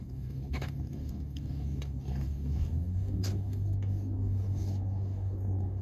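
Engine and road noise inside a Toyota SUV's cabin while it drives: a steady low drone that grows louder as the car gathers speed, its pitch stepping up about two and a half seconds in. A few light clicks sound over it.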